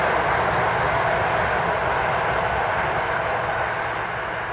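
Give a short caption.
Class E94 electric locomotive hauling a passenger train over a girder bridge, heard from a distance.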